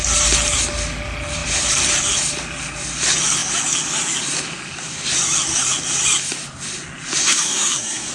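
Star-drag casting reel being wound with a rasping, rubbing sound as line comes in under the load of a hooked fish, a spotted weever; the noise swells and fades every second or so. A dull knock right at the start.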